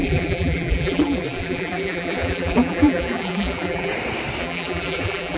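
Steady low outdoor rumble, with faint low voice sounds a few times: near the start, about a second in and around three seconds.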